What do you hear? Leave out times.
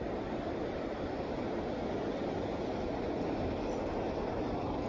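Steady rumbling wash of rough sea surf breaking against rocks.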